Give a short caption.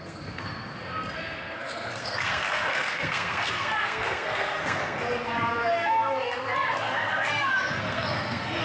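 Basketball bouncing on a hardwood gym floor amid indistinct shouting voices, all echoing in a large gym.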